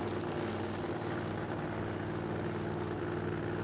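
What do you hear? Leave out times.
Nostalgia funny car's supercharged V8 idling loud and steady.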